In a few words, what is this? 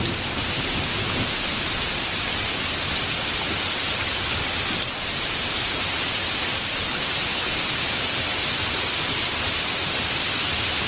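thunderstorm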